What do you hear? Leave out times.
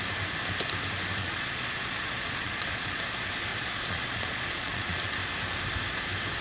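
Steady hiss and low hum of a running electric pedestal fan, with scattered faint clicks and ticks in irregular clusters.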